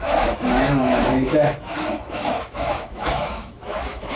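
Handheld dust-collecting bed-cleaning brush scrubbed back and forth over a cotton bedsheet, making rhythmic rubbing strokes, about three a second. The strokes grow fainter in the second half.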